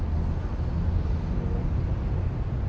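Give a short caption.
Steady low rumble of background ambience with a faint hiss over it.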